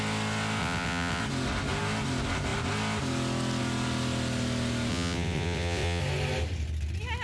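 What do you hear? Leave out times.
Drag racing car's engine held at steady revs on the starting line.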